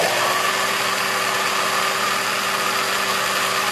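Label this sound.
blender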